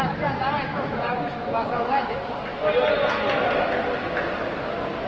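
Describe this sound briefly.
Several divers splashing into the pool one after another, each a sudden loud entry that dies away slowly in a large tiled indoor pool hall.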